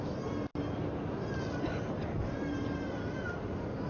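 Steady outdoor background noise of a hushed gathering, with a faint, high, wavering call heard twice in the middle. The sound cuts out for an instant just under a second in.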